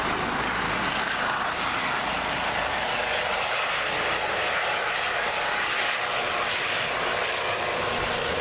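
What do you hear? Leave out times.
Airbus EC135 rescue helicopter's turbines and rotors running at takeoff power as it lifts off from a field, hovers and climbs away, steady and loud throughout.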